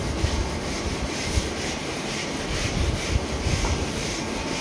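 Whiteboard duster rubbing back and forth over a whiteboard, erasing it: a soft, steady run of repeated swishing strokes.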